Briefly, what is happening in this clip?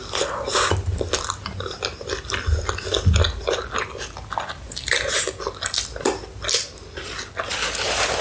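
Close-miked eating: biting and chewing a chili hot dog, with many sharp, irregular clicks and wet mouth sounds.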